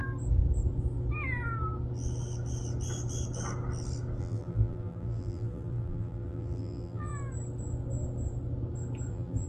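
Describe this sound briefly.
Stray cat mewing over and over.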